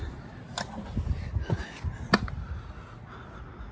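Climbing a ladder while carrying the camera: low bumps and rustle from footsteps and handling, with two sharp knocks, one about a second in and another past the halfway point.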